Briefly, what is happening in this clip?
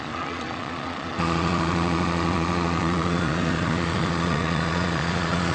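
A fire truck's engine running steadily.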